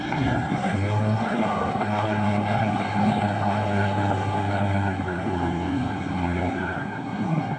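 Caterpillar D6R XL bulldozer's diesel engine running steadily under load, with the clatter of its steel tracks as it moves across the dirt cut.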